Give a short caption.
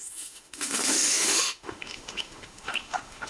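Close-miked chewing of crispy fried mozzarella cheese balls: a steady run of crunchy bites and sticky chewing with many small crunches and clicks.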